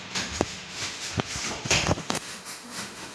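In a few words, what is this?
kick pad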